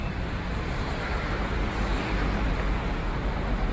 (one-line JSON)
{"title": "Fùxīng North Rd, Taipei, Taiwan - Traffic noise", "date": "2012-11-09 13:26:00", "latitude": "25.05", "longitude": "121.54", "altitude": "24", "timezone": "Asia/Taipei"}